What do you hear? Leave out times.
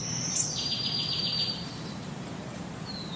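Birdsong.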